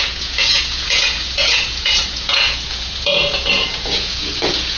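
Chopped garlic, onion and red bell pepper sautéing in hot oil in a wok, with a faint sizzle, while a metal spoon scrapes and stirs them in strokes about every half second.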